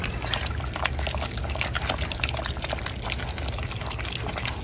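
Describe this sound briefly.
A litter of 4.5-week-old bully puppies eating soaked kibble mush from a round pan: a steady, irregular patter of wet lapping, smacking and chewing.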